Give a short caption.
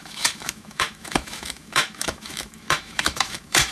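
Cardboard packaging and plastic retaining tabs being handled and worked loose by hand.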